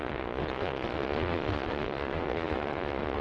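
Steady rush of wind across the microphone and water along the hull of a catamaran under way.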